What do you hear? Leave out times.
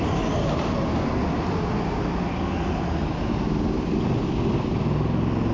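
Go-kart engine running under racing load, heard from onboard the kart, its pitch rising and falling as the driver accelerates and lifts through the corners.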